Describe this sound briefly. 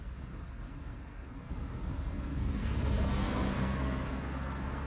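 A motor vehicle passing on the road.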